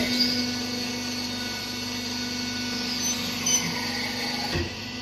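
Interlocking brick-making machine's motor running with a steady hum, with a short knock just after the start and another about four and a half seconds in.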